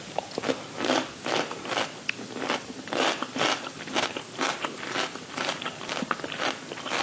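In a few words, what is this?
chewing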